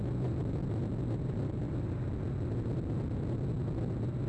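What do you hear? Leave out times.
Steady, loud low rumble of outdoor noise on a live nest camera's microphone, with no distinct calls or knocks standing out.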